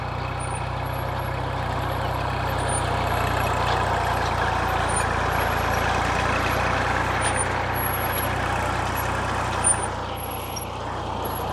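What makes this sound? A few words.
tractor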